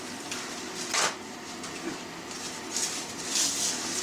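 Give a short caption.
A paper towel rustling as hands are wiped with it.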